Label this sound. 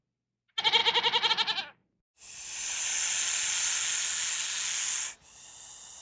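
goat, snake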